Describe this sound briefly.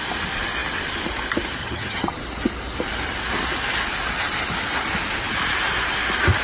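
Water from a garden hose splashing into a plastic kiddie pool, with a husky lapping and biting at the stream.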